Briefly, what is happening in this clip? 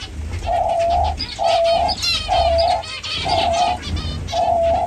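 Aviary birds calling together: canaries and zebra finches twittering and chirping.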